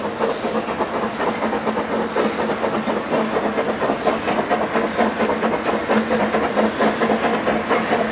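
Narrow-gauge steam locomotive working in the distance: a faint, fast, even rhythm of exhaust beats over a steady tone, growing slightly louder as it approaches.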